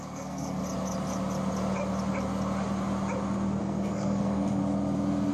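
Electric disc wood chipper running with a loud, steady hum while a thick log is fed into its chute and chipped.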